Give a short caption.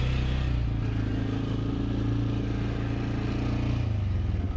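CFMoto CForce 520L ATV's single-cylinder engine running under load while plowing snow, its pitch rising and falling with the throttle several times.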